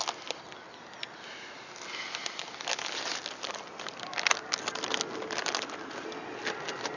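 A plastic sweet packet crinkling as a hand rummages in it for chocolate stars: a run of irregular crackles, busiest from about two and a half to five and a half seconds in.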